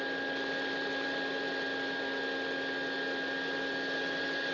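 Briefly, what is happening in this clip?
Electric motor and propeller of a battery-powered RC model aircraft, heard from a camera on board: a steady, loud whine over rushing air.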